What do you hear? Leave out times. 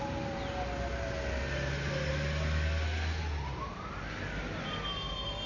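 A siren wailing in slow sweeps.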